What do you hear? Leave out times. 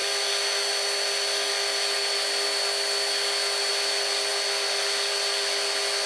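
Tarot 450 Pro V2 electric RC helicopter held at full spool-up on the ground with its blades at zero pitch and no load, on an 80% throttle curve. Its 1700KV brushless motor and helical-cut main gear give a steady whine of several fixed tones over the rotor's rushing air, unchanging in pitch.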